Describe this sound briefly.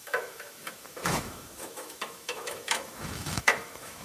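A thin steel band-saw blade being fed onto the wheels of a Wood-Mizer LT15 Go sawmill: scattered metallic clicks, taps and scrapes as the blade knocks against the wheels and frame.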